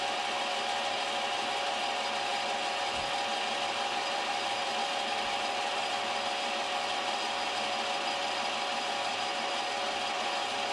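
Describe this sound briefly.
Metal lathe running at a steady speed with a constant whine while a single-point turning tool cuts along the outside of a metal shotgun muzzle-brake blank.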